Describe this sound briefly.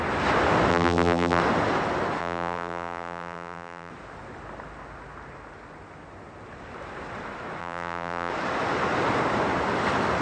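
Small sea waves breaking and washing up a pebbly shore.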